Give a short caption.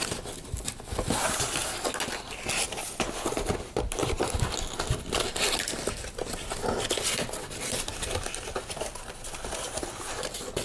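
Cardboard shipping box sealed with packing tape being pried and torn open by hand: irregular crinkling, rustling and tearing of cardboard and tape.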